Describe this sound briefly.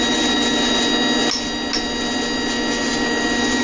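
Steady low machine hum.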